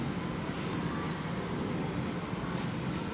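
Steady indoor background din, an even wash of noise with no distinct events standing out.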